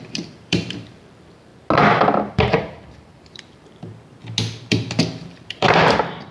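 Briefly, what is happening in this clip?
Scattered clicks, taps and knocks of a metal-strapped wall switch and a screwdriver being handled while wires are fastened under the switch's terminal screws.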